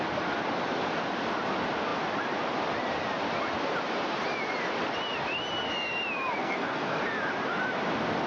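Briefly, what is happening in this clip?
Ocean surf breaking and washing in, a steady loud rush.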